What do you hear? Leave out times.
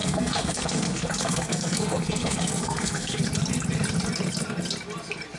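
Tap water running into a sink and over a glass held under the stream.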